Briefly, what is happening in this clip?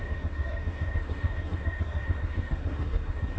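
Bergepanzer 2 armoured recovery vehicle's 10-cylinder diesel engine idling, a loud, evenly pulsing low rumble, with a thin steady high whine above it.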